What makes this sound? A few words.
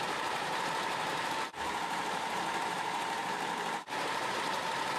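blender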